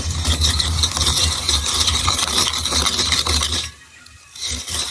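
Motor-driven coconut grater, its spinning serrated head scraping the meat out of a half coconut shell, with a harsh rasping scrape over a low rumble. The scraping stops for about half a second roughly four seconds in, then resumes.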